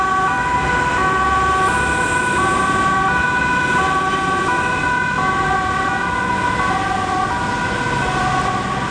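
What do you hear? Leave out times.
Fire engines' two-tone sirens (German Martinshorn) sounding continuously, the tones stepping back and forth between a high and a low pitch, over the noise of passing road traffic.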